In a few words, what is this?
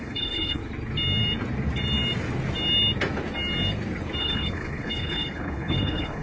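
reversing alarm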